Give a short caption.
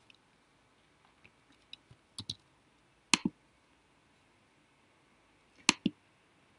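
Scattered sharp clicks of a computer mouse and keyboard, some single and some in quick pairs.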